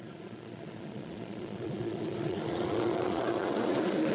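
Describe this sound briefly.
Freight train hauled by a Sulzer diesel locomotive passing close by.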